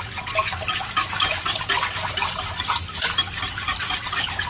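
A wire whisk stirring thickened chicken broth in a stainless steel stockpot, its wires ticking irregularly against the pot, with one sharper clink about three seconds in.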